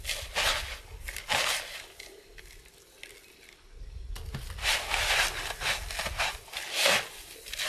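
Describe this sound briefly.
Hands pressing raw chicken drumsticks into a plastic basin of dry breadcrumb coating.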